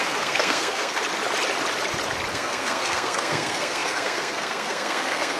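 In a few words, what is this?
stream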